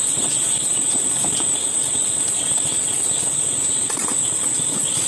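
Water boiling in a stainless steel steamer pot, a steady hiss, with a short metal clatter about three and a half seconds in as the steel idli stand is handled.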